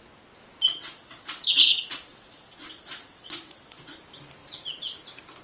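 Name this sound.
chick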